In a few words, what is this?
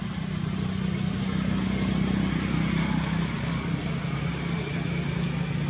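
engine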